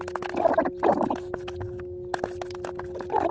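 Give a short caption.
Metal spoon scraping and clicking against a plastic food container as the last of the yogurt is scraped out, with soft eating and lip-smacking sounds in between. A faint steady hum runs underneath.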